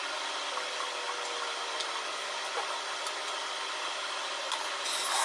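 Steady fan noise, with a click and a brief rustle about four and a half seconds in as food is handled.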